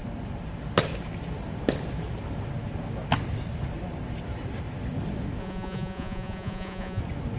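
Insects trilling one steady high-pitched note over the low hum of an open ballfield at night. Three sharp knocks cut through it between about one and three and a half seconds in.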